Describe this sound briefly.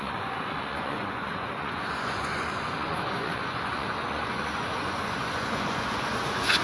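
Steady rush of air escaping from a lorry's front tyre valve as it is let down.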